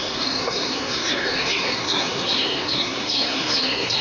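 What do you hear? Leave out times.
Songbirds chirping and trilling over a faint steady hum.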